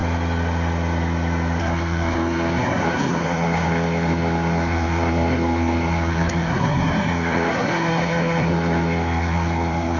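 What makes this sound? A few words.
turboprop engine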